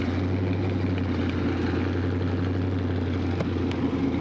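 Car engine idling steadily with an even low hum.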